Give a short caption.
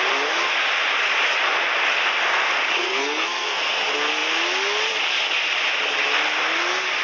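Snowmobile engine running under way, with a constant noisy rush of track and wind.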